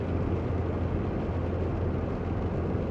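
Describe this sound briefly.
Steady cabin noise of a car driving on a wet road: a low engine and road hum with tyres running on wet pavement, unbroken throughout.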